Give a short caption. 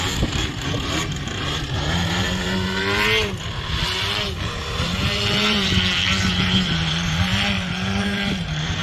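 A large-scale aerobatic RC plane's engine and propeller running. The pitch rises and falls as the throttle is worked through the manoeuvres.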